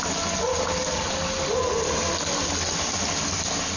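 Vermicelli-coated mutton and potato kebabs deep-frying in hot oil in an aluminium kadhai: a steady bubbling sizzle from kebabs just put into the oil.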